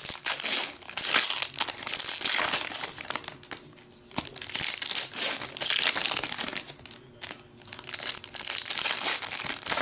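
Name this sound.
foil wrapper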